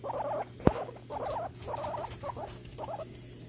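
Guinea pig crying: a string of short, rapid stuttering calls, one after another, with a sharp click about half a second in. It is the protest sound of a guinea pig during a tense introduction with another, not the tooth chattering of a fight that is escalating.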